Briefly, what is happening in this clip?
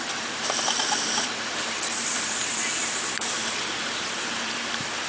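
Cardigan Welsh Corgi puppy sniffing and nosing through dry grass and twig litter, faint.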